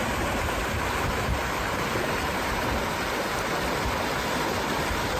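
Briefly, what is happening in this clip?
Shallow rocky stream rushing over stones and a small cascade: a steady rush of flowing water.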